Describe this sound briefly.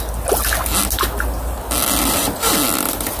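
A hooked crucian carp being landed with a landing net: irregular small splashes and sloshing water, mixed with scrapes, clicks and knocks of the net's telescopic pole.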